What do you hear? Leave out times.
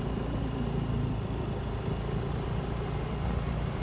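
Honda Activa 5G scooter's small single-cylinder engine running steadily on the move, with road and wind noise.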